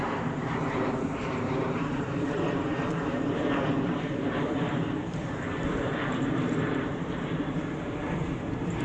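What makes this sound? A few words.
aircraft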